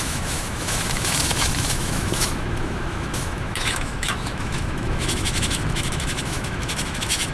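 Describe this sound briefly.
Dry rice poured from a plastic bag into an aluminium mestin mess tin with a rattling hiss.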